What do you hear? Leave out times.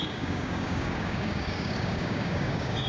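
Mitsubishi Pajero Sport's engine running as the SUV is driven slowly onto the wheel-alignment ramp, over a steady din of street traffic, with a few short high tones.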